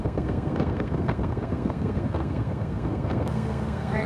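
Wind buffeting the microphone over the rushing water and engine of a Coast Guard boat under way. About 3.3 seconds in it switches to a steadier engine drone heard from inside the cabin.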